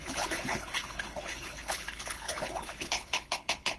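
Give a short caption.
Water sloshing and splashing in a sump pit as it is stirred by hand and with a toilet brush, to work iron-removing powder through the iron ochre.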